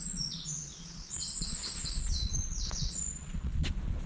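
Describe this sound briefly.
Footsteps along a grassy dirt path, with rustling and a low steady hum underneath.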